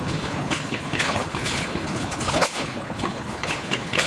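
Antique Economy stationary gas engine running, its crankshaft and connecting rods turning, with a steady mechanical clatter of irregular clicks and knocks.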